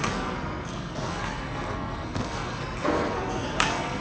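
Badminton rackets striking a shuttlecock: sharp cracks at irregular intervals, several within a few seconds, the loudest near the end.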